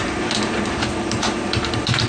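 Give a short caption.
Irregular clicking of computer keys, in short runs and single strokes, over a steady low hum.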